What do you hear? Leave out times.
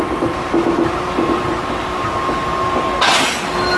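GE P40 diesel locomotive easing onto another locomotive and coupling up, its engine running with a steady hum.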